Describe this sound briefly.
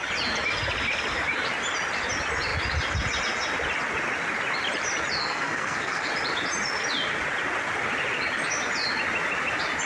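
Many songbirds chirping and singing over the steady rush of river water flowing past a pebble bank.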